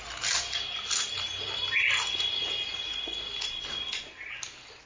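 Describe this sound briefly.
Close-miked eating: fingers mixing rice and dal, and crisp crunches as a papad (papadum) is bitten and chewed.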